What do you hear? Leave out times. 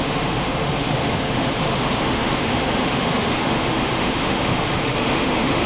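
Scania R450's 13-litre inline-six diesel idling steadily, heard from inside the cab.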